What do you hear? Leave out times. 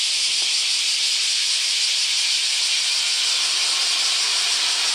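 Cicada chorus: a dense, steady high-pitched drone with a fast pulse.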